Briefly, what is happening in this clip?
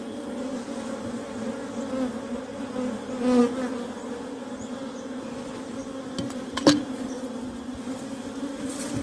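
A colony of wild honeybees buzzing steadily over their exposed comb, a dense, even hum, with a few sharp clicks through it.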